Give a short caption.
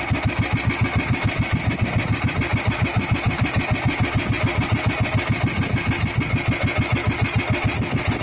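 Small outrigger fishing boat's engine running steadily: an even, rapid pulsing with a steady high whine above it.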